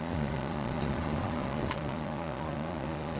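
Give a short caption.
Steady low hum of an idling vehicle engine under the talk of a crowd of onlookers.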